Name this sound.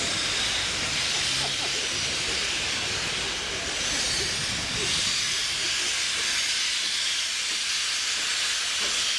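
steam locomotive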